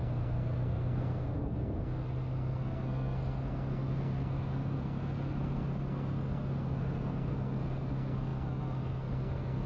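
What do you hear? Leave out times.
Honda Rebel 500's parallel-twin engine running steadily at cruising speed in sixth gear, heard from the rider's seat with steady wind and road rush.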